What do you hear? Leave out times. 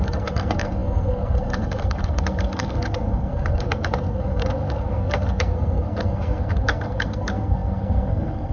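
Huina remote-control excavator's electric motors and gearing running with a steady whine and low hum.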